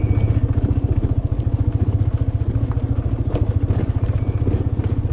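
Motorcycle engine running steadily at low speed, with a few faint clicks and rattles from riding over a rocky dirt track.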